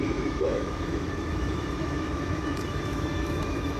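A vehicle's steady running hum: a low rumble under several steady whining tones, with nothing sudden.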